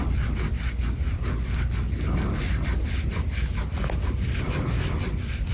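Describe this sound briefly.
Soft, repeated scraping strokes of a green gua sha-style scraping tool drawn over oiled skin on a back.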